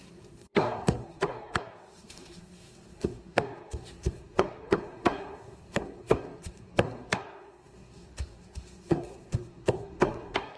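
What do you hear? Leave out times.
A cleaver chopping ground pork and salted fish on a thick wooden chopping board, mincing them together. The strikes come in quick runs of several blows with short pauses between.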